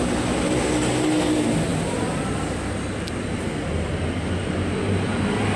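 Light-rail train running, a steady low rumble with a brief humming tone about a second in.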